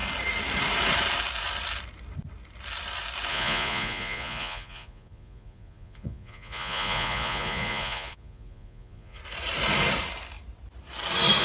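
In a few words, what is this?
beads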